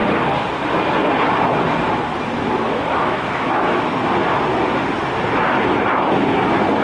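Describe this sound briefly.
An airliner's engines running, heard as a steady rushing noise that swells and eases, with a faint high whine that slowly falls in pitch.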